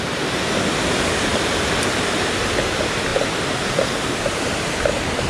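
Sea surf breaking and washing over rock ledges: a steady rushing wash of waves.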